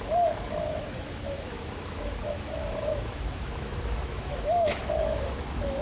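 A dove cooing: two phrases about four seconds apart, each a rising-and-falling first note followed by a few lower, flatter coos.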